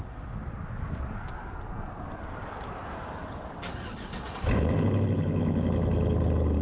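Chevrolet Silverado's 5.3-litre V8 briefly cranked by the starter, then catching about four and a half seconds in and settling into a loud, steady idle through its new true dual exhaust with an X-pipe.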